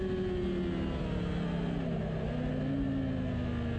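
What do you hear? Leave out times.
A 2007 Yamaha R6's 600 cc inline-four motorcycle engine running hard on a race track.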